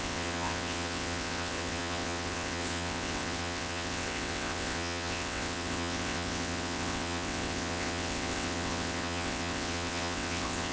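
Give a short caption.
Steady hum and rush of hatchery tank equipment: water pumps running and water flowing, with a constant low drone beneath.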